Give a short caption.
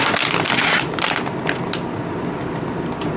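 Plastic snack packaging crinkling as it is handled.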